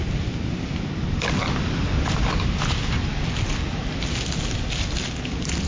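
Wind rumbling on the microphone, with scattered crinkles and clicks of gloved hands handling plastic litter and sand; near the end the litter goes into a plastic bucket with a louder rattle.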